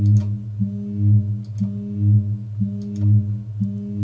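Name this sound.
mouse click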